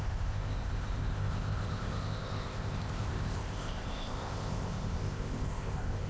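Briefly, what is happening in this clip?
Steady road traffic noise: motor vehicles running on a busy street, over a continuous low engine drone.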